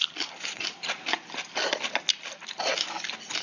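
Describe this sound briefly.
Close-up eating sounds of people chewing pan-fried jeon, with wet mouth sounds and many small irregular clicks, including taps of chopsticks on the dishes.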